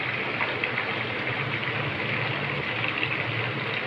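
Marinated chicken pieces deep-frying in a pan of hot oil on a high gas flame: a steady sizzle with small scattered crackles.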